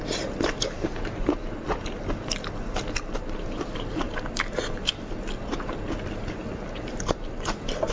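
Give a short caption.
Close-miked eating of soy-sauce-marinated shrimp: biting, chewing and crunching, with many sharp crackles packed through the whole stretch.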